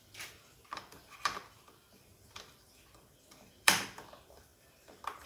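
A few light clicks and knocks as hands fit parts onto the plastic top cover of a Stihl MS 210 chainsaw, irregularly spaced, the sharpest about four seconds in.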